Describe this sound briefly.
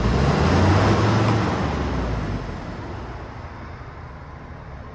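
Scania R450's 13-litre straight-six diesel, heard from inside the cab.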